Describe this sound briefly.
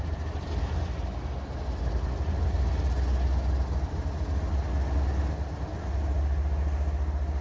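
A train passing close by.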